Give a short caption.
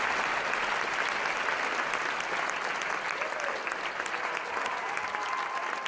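Concert audience applauding, rising at once to a full, steady applause with scattered shouts of voices.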